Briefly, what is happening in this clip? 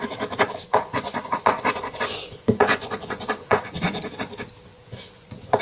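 Crossword scratch-off lottery card being scratched with a green scraper.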